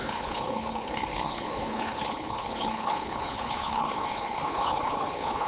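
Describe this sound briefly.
The two electric linear actuators of a Ducati SW7000 solar swing-gate opener run as they close both gate leaves. A steady motor whine starts suddenly.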